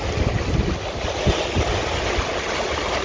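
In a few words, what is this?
waves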